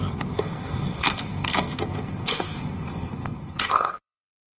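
A handful of sharp, short clicks or knocks over low room noise, the loudest about halfway through. Near the end the sound cuts off abruptly into silence.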